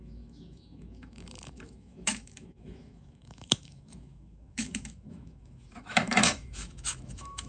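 Spring-loaded wire cutters snipping a coil of gold wire into jump rings: three sharp clicks a second or so apart. Then a pile of small gold jump rings jingles and rattles in a metal bowl, loudest near the end.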